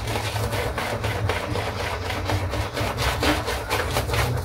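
Shaving brush being worked over a lathered face: a faint, rapid scratchy swishing of bristles through thick lather.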